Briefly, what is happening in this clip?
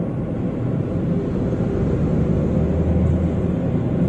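Steady road noise heard from inside a moving car: a low engine and tyre rumble at cruising speed.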